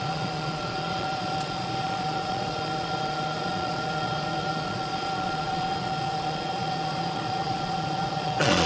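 AT225 lab melt spinning machine's winding unit running, the traversing wheel moving back and forth as the filament winds onto the paper tube: a steady electric hum with several constant tones. One sharp knock sounds near the end.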